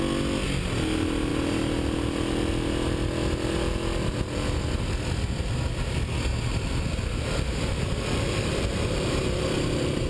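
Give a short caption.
Vintage motorcycle engine running at road speed, heard over heavy wind noise on the camera.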